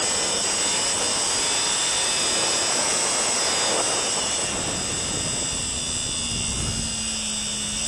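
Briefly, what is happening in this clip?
Sport motorcycle engine at high revs, heard from the onboard camera over rushing wind noise.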